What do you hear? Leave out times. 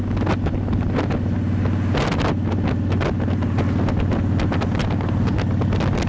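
Motorcycle engine running steadily at cruising speed, with wind buffeting the microphone.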